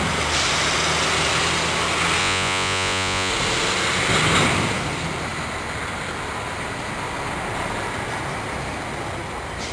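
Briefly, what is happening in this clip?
Road traffic passing close by.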